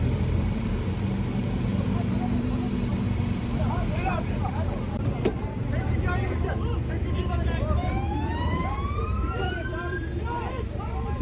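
A telehandler's diesel engine running steadily under the voices of a crowd. After a sudden click about halfway through, a steady beeping starts, and a rising whine climbs for a few seconds near the end.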